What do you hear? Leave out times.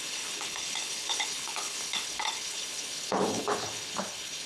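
Diced onions and jalapeños sizzling in melted butter in an Instant Pot on sauté mode, with light crackling.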